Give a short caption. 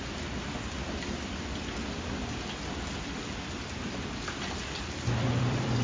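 Steady rain, with a drinking fountain's water stream running into a plastic container.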